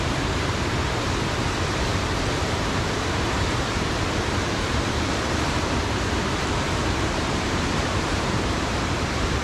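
Whitewater rapids and a small waterfall on a river, rushing with a steady, even sound.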